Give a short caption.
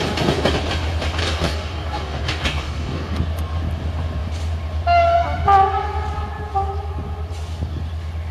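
A locomotive-hauled passenger train passing close by.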